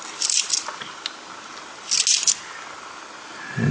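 Cupronickel 20p coins clinking against one another as they are shuffled in a hand, in two short spells of light metallic clicks about two seconds apart.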